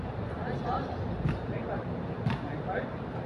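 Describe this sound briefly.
A basketball bouncing repeatedly on a hard court, a series of short irregular thuds, with players' voices calling out in the background.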